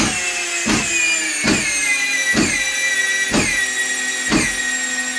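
Electric drill driving a 3-inch Phillips-head wood screw into a solid wood stud. The motor whine slowly sinks in pitch under the load, broken by seven sharp clicks as the standard Phillips bit slips out of the screw head.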